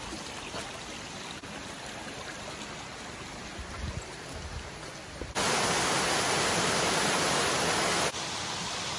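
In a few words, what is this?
creek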